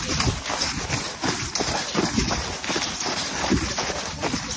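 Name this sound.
footsteps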